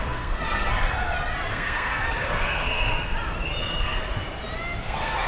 Brillschoul, Rue Zénon Bernard, Esch-sur-Alzette, Luxemburg - schoolyard ambience
Schoolyard of Brillschoul, break, early afternoon
(Sony PCM D50, Primo EM272)